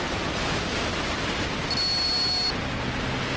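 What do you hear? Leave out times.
Wind rushing over the microphone on a moving Hero Xpulse 200T motorcycle.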